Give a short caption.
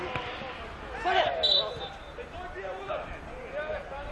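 Players' voices shouting and calling during a mini-football match, with the thuds of the ball being kicked now and then.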